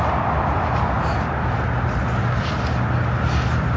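Steady outdoor background noise: a continuous low rumble with an even hiss above it and no distinct events.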